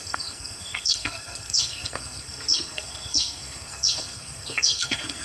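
A bird calling over and over: a short, high note that falls steeply in pitch, repeated steadily about every two-thirds of a second.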